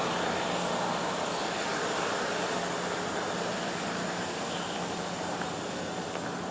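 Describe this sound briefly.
Yoro Railway 620 series electric train rolling slowly, with a steady running drone and a low hum that ease off a little.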